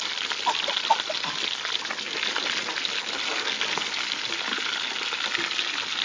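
Whole red tilapia deep-frying in hot oil: a steady sizzle with fine crackling.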